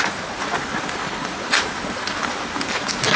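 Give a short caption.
A paper gift bag being unwrapped from its white paper wrapping and clear plastic sleeve: paper and plastic rustling and crinkling.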